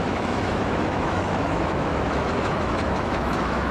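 Jakarta–Bandung high-speed electric train running past at speed: a steady rushing noise, with a few faint light clicks in the second half.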